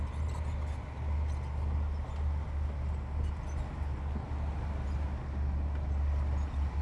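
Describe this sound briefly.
Heavy diesel earthmoving equipment (dump trucks and bulldozer) running steadily with a deep rumble.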